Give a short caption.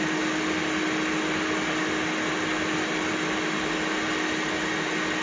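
Bee vacuum's motor running steadily: a constant rushing noise with a low hum and a thin high whine.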